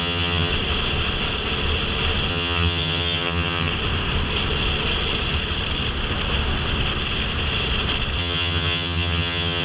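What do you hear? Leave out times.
Motorcycle cruising steadily at highway speed: the engine's drone mixed with a steady rush of wind over the microphone, with no change in speed or gear.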